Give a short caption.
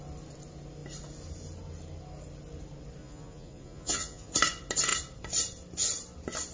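Wooden spatula scraping fried rice out of a metal wok onto a plate.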